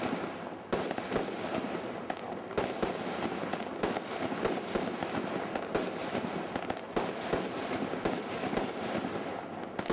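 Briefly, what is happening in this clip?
A 77-shot Canopus firework cake firing.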